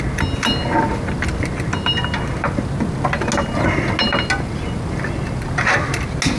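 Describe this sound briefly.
Irregular metallic clicks and clinks of pliers and drum-brake hardware (shoes, springs, backing plate) being handled while rear brake shoes are fitted on a 1981 K5 Blazer's drum brake.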